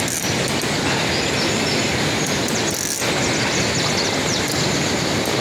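Steady outdoor background noise, with a few short, high rasping bursts near the start and again about two and a half seconds in.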